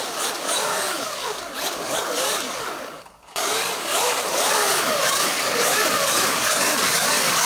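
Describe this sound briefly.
Traxxas X-Maxx 8S RC monster truck's 1200 kV Velineon brushless motor and drivetrain whining, swooping up and down in pitch with the throttle as the truck drifts on ice.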